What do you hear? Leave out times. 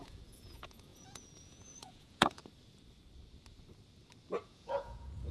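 Kitchen cooking noises.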